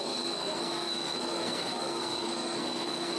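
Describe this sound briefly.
Monolayer blown film extrusion line running: steady machine noise from its motors and air blowers, with a constant high whine over it and a lower hum that comes and goes.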